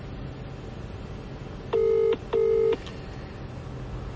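British telephone ringback tone, heard while a call rings out waiting to be answered: one double ring about two seconds in, two short steady tones with a brief gap between them.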